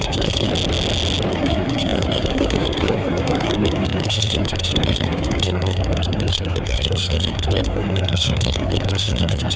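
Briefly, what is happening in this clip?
Steady low drone of a moving road vehicle, with an insect chorus shrilling in a high steady band over it.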